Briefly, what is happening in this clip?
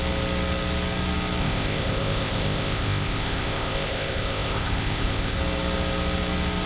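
Steady electrical hum and hiss with no other sound.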